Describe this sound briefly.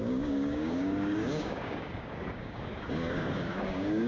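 Motocross bike engine revving in repeated rising bursts, easing off between them as the rider accelerates and slows again.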